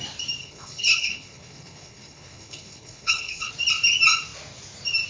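Marker tip squeaking on a whiteboard while writing: faint, short high squeaks, a couple early on and a quick run of them about three and a half seconds in.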